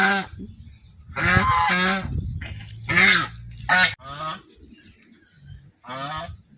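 White domestic goose honking repeatedly: about five or six calls, one longer drawn-out honk around one and a half seconds in and shorter ones after.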